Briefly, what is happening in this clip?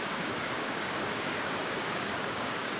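Steady rushing of a nearby stream flowing over rocks.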